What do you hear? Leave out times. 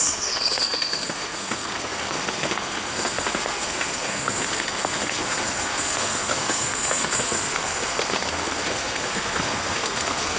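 Steady rain falling, a continuous patter of drops.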